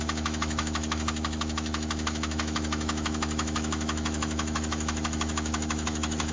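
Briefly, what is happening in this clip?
Red forestry machine with a hydraulic boom running steadily, a low machine hum with steady tones.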